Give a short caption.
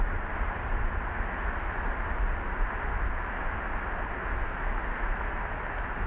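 Car driving along a city street: steady road and tyre noise over a deep rumble.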